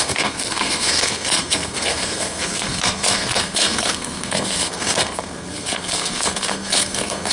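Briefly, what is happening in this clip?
Scissors cutting open a brown paper envelope, the paper crinkling and tearing in quick crackling runs.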